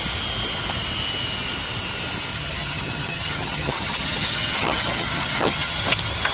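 Honda ST1300 Pan European motorcycle riding at road speed: its V4 engine and a steady wind and road rumble, heard through a helmet-mounted camera. A faint high whine dips and then rises in pitch, and a few short ticks come in the second half.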